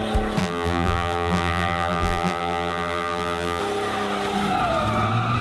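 Jeep Cherokee XJ tires squealing continuously on concrete as it spins donuts, over the engine running hard.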